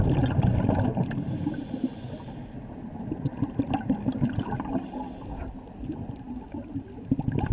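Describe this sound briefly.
Scuba divers breathing through regulators underwater.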